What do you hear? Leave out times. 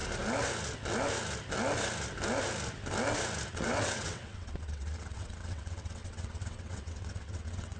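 Rebuilt Chevrolet 355 cubic-inch small-block V8 with a tunnel ram and a big solid-lifter camshaft, running on an engine stand and idling with the lope of its big cam.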